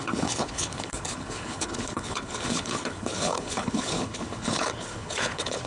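A 2010 Volvo V50's oil filter cap being screwed on by a gloved hand: irregular small clicks and scrapes of plastic threads, glove and hoses against the housing.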